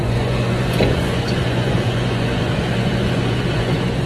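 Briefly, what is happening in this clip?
Sharp metal clicks and knocks from a brake caliper being handled and fitted on a pickup's front wheel hub.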